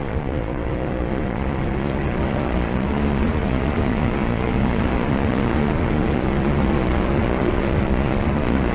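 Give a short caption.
VW Golf Mk2's 2.0-litre 16-valve turbocharged four-cylinder engine running hard under load, its pitch nearly steady with small rises.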